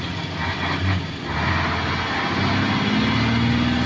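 Isuzu Giga truck's 6WA1 inline-six diesel engine heard from inside the cab, driving on the road under load. After a short dip a little over a second in, the engine note climbs in the second half.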